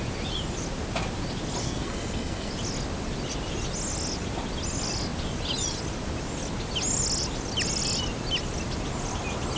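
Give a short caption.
Songbird nestlings begging to be fed.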